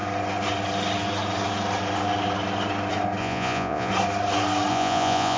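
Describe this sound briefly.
Small wood lathe running with a steady hum while a turning tool held on the tool rest shaves the skin and flesh off a spinning apple, a continuous scraping over the motor.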